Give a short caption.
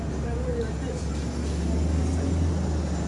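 City street traffic.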